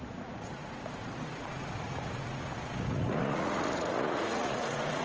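Mercedes-Benz C63 AMG's 6.2-litre V8 with its catalytic converters removed (decatted), running at low speed, then about two and a half seconds in accelerating hard with a sudden loud rise in the exhaust note, climbing in pitch.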